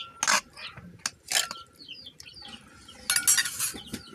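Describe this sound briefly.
A steel spoon scraping and clinking against an aluminium kadai and small steel bowls as fish curry is dished out, with several sharp clinks.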